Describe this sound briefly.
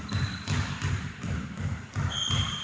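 Basketball game on a hardwood gym floor: a ball bouncing, rapid footfalls and short sneaker squeaks, in busy runs broken by a few quieter lulls.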